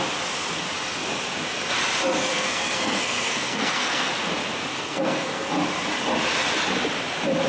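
Steam locomotive pulling slowly away, a steady hiss of steam with slow, uneven exhaust beats starting about two seconds in, roughly one a second.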